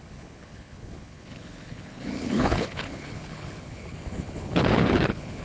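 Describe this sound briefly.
KTM 890 Adventure R's parallel-twin engine running steadily under way, with wind noise on the microphone and four loud short bursts of rushing noise spread through.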